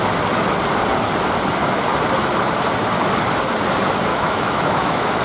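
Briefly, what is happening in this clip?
A steady, even rushing background noise with nothing standing out.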